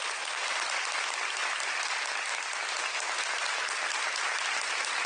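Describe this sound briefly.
A large crowd applauding, breaking out suddenly and keeping up a dense, steady clapping without a break.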